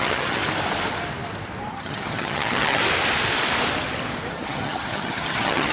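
Small waves washing up onto a sandy beach, a hiss that swells and fades about every three seconds.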